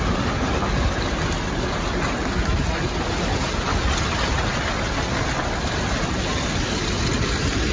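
Steady rumble and hiss of an SUV driving slowly over a muddy, debris-covered road, heard through the open window: tyres on wet mud and gravel with the engine low underneath.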